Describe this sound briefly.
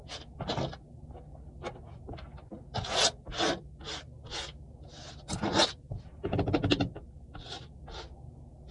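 Cardboard jigsaw puzzle pieces being handled: short, irregular scrapes and rustles as pieces slide across the table and are pressed into place, over a steady low hum.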